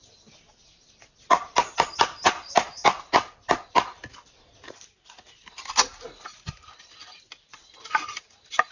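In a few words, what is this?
chopping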